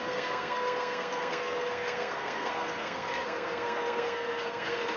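Tateyama Tunnel Trolleybus running at steady speed through the tunnel, heard from inside the cabin: a constant running and tyre noise with a held whine from its electric drive.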